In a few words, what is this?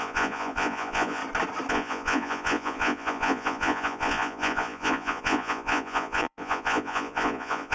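sewer camera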